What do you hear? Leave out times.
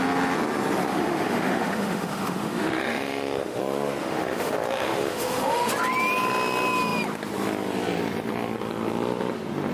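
Several racing three-wheeler engines running hard.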